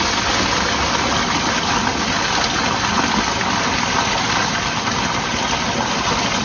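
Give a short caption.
Dirty extraction water from a carpet-cleaning van's full waste tank gushing steadily out as the tank is drained, with a faint steady hum underneath.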